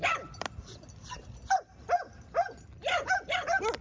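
A dog whining in short, high yelps that fall in pitch, about eight of them in quick succession.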